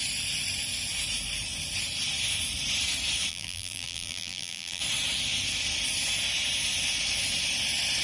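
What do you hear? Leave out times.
Small gaseous-oxygen and PMMA (acrylic) hybrid rocket engine with a converging-diverging de Laval nozzle firing.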